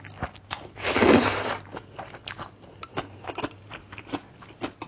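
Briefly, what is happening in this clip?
Close-miked eating of jjajang ramen noodles.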